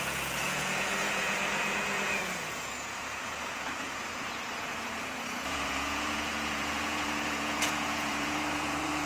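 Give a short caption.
Diesel engines of a Tata Hitachi 200 excavator and Tata tipper trucks running at a dig site.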